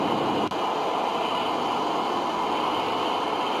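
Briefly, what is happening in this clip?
Sound-fitted model of a Class 150 diesel multiple unit playing its recorded diesel engine sound, running steadily at idle.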